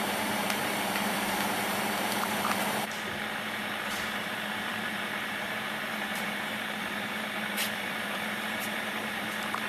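Steady low mechanical hum over even background noise, with the noise shifting abruptly twice where the footage is cut.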